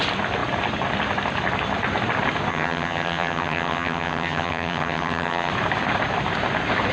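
Turmeric broth with pineapple chunks and boiled eggs bubbling at a hard boil in an aluminium pan: a steady, dense bubbling made of many small pops.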